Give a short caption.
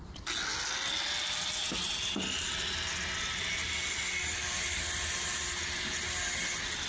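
Exothermic (thermite) welding charge in a graphite mould, joining copper conductors.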